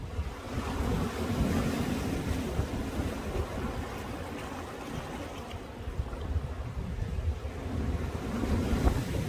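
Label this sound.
ocean waves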